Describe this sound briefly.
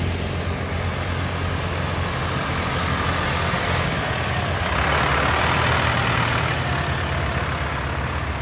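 A line of vintage farm tractors driving past one after another, their engines running low and steady, swelling and fading as each goes by.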